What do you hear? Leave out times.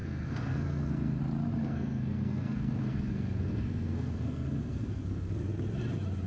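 Can-Am XMR ATV engine revving hard while ploughing through a deep mud hole. Its pitch swings up and down again and again as the throttle is worked.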